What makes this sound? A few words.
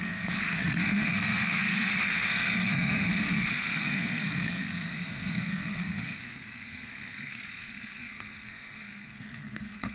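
wind noise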